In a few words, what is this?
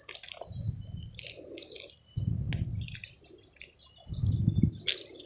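handling noise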